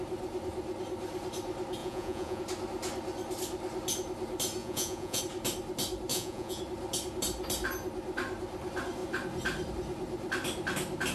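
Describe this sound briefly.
A workshop machine running steadily: a loud hum with a fast chugging pulse, overlaid by many sharp clicks and taps that come in quick runs.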